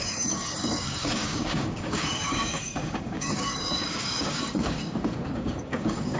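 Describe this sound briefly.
Loaded container flat wagons of a freight train rolling past, their wheels clacking steadily over rail joints.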